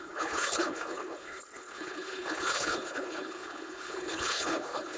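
The electric starter cranks a 16 hp Briggs & Stratton OHV single-cylinder engine slowly and with effort. It labours over a compression stroke about every two seconds and the engine never fires. The engine is struggling against too much compression, which the owner puts down to valves out of adjustment.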